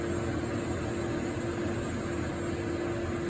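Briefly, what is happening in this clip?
Inside a KONE MonoSpace elevator cab: a steady hum and rush from the cab fan and the car in travel.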